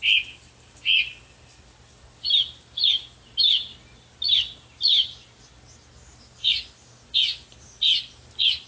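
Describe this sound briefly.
Northern mockingbird singing.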